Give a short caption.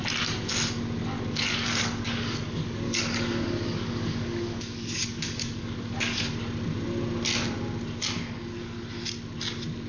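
Facial treatment machine running with a steady hum.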